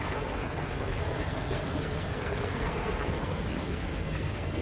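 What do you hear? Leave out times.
Steady rush of water flowing along a small rice-terrace irrigation channel.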